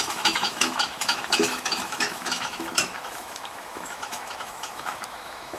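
Two-wheeled steel log dolly carrying a log, hauled over gravel: a run of irregular crunches, clicks and rattles from the wheels, frame and chain, with footsteps. The clicking is densest in the first three seconds and thins out after.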